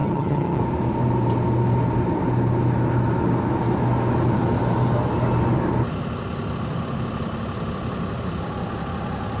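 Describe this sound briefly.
Steady hum of idling fire apparatus engines.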